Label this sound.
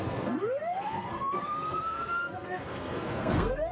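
siren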